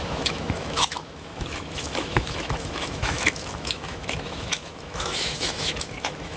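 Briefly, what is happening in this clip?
Close-miked eating sounds: chewing of rice and fish curry, with fingers mixing rice into the gravy on the plates.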